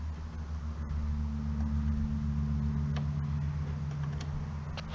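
A steady low hum, with a few faint clicks and scrapes of a metal spring clip being worked onto a gas strut's ball socket.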